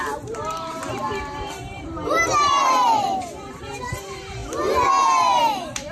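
A crowd of young children shouting together twice, each loud group shout falling in pitch, with quieter voices in between.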